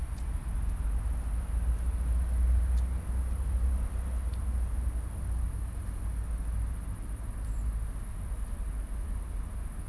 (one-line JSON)
{"title": "Bergiusstr., Neukölln, Berlin - ambience, traffic hum and crickets", "date": "2013-07-24 21:30:00", "description": "Bergiusstr., Neukölln, Berlin, the road is closed. distant traffic hum, crickets and a light breeze in poplar trees, barely audible, an angry young man.\nSonic exploration of areas affected by the planned federal motorway A100, Berlin.\n(Sony PCM D50, DPA4060)", "latitude": "52.47", "longitude": "13.46", "altitude": "34", "timezone": "Europe/Berlin"}